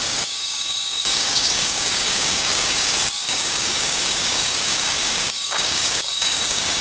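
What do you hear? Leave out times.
Pressure-washer jet spraying water onto an air conditioner's indoor unit and evaporator coil: a loud, steady hiss of water.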